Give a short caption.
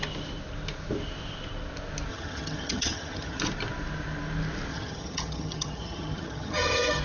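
Sharp clicks and taps of a small screwdriver on the metal screws and hard-drive bracket inside an opened laptop.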